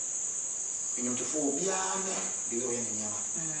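A steady, unbroken high-pitched insect trill, like crickets, under quiet talk.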